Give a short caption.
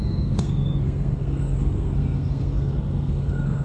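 Steady low background hum.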